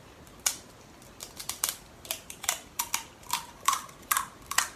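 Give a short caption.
Crisp fried panipuri (golgappa) shell being cracked open with the fingers.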